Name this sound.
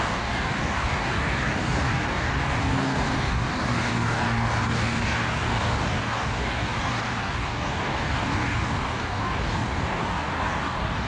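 engine noise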